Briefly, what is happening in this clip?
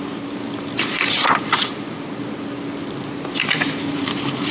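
A paper banknote being handled.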